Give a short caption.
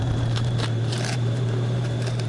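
Vehicle engine running under way with road noise. Its pitch steps down and back up several times as the speed changes.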